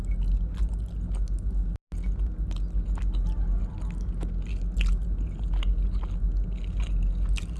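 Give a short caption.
Close-miked chewing and mouth sounds of someone eating rice and beef adobo by hand: many wet clicks and smacks over a steady low rumble.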